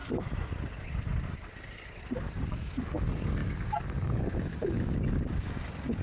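Wind buffeting a phone microphone in gusts, heard as an uneven low rumble, with a few faint short calls scattered through it.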